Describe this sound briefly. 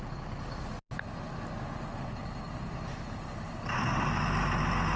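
Diesel engine of a heavy log-laden truck working hard to pull through deep mud, with a high whine over it. It revs strongly in two long spells and drops back to a lower run in between.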